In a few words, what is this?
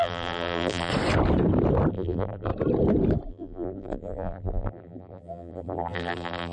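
water splash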